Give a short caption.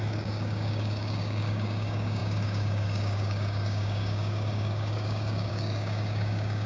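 Steady, unchanging mechanical hum with one strong low tone, from a motor or engine running at constant speed.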